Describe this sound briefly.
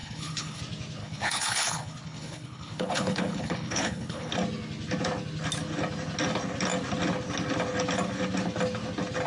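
Clicks and knocks of metal parts being handled on a stopped mini metal lathe as the drill chuck and tailstock are set up, with a faint steady hum beneath.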